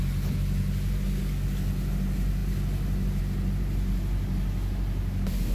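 A vehicle engine running steadily with a low drone, over an even wash of water noise as it moves along a flooded road.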